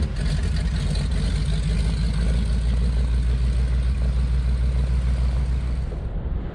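Single-engine floatplane's engine and propeller running hard. Heard for a moment from inside the cockpit, then from the shore as a steady low rumble while the plane runs across the water and lifts off.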